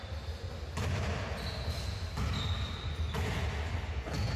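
A basketball bouncing on the court floor of a large echoing sports hall, four bounces about a second apart.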